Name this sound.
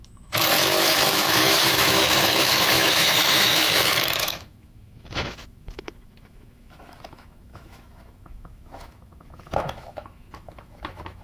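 power ratchet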